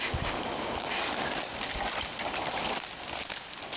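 Footsteps of a person walking over a forest floor, twigs and leaf litter crunching underfoot in an irregular series of steps.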